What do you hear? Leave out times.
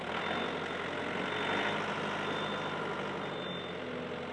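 Tractor engine running while it pulls a Rhino rotary cutter (brush hog) through brush and grass.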